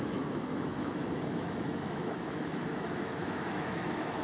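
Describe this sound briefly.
Manifest freight train's cars rolling past steadily: wheels running on the rails under tank cars, covered hoppers and gondolas.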